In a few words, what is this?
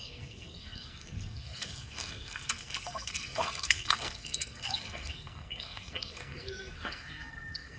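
water splash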